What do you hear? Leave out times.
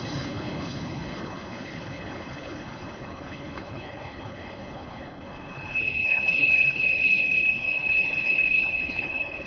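Double-stack intermodal freight train's well cars rolling past, their wheels rumbling and clattering over the rail.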